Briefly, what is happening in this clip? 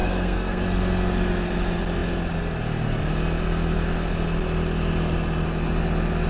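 CFMoto CForce 450 ATV engine running while ridden, with a deep exhaust note; the engine speed rises and falls a few times.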